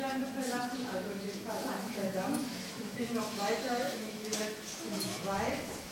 a walk through the berlinische galerie (with guided tour to an exhibition of marianne breslauer in the background)
the city, the country & me: october 31, 2010